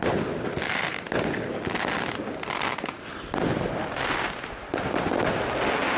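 Lesli Bada Bang Bada Boom firework tube being lit and firing: a series of sharp bangs with hissing between them.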